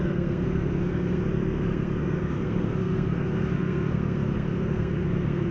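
Motorcycle engine running steadily while riding, its pitch holding even with no revving up or down.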